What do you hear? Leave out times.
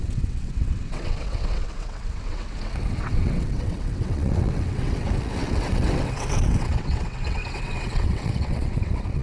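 Wind buffeting the microphone.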